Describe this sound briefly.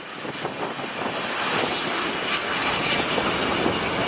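A Boeing 777's GE90 turbofans on landing at close range: a steady whine of jet noise over a rushing sound.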